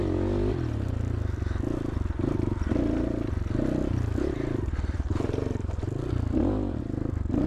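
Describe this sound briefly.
250cc single-cylinder four-stroke dirt bike engine (GPX Moto FSE 250) running under riding load, its revs rising and falling with the throttle.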